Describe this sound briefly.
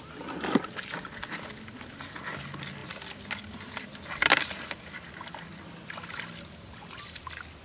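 Bare feet wading and stirring shallow flowing water, with faint sloshing and light splashes, and a few sharp knocks.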